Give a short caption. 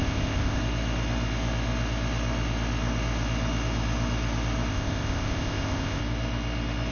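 Nordyne central air conditioner's outdoor condensing unit running steadily, its Copeland compressor and condenser fan making a constant hum, described as a purr.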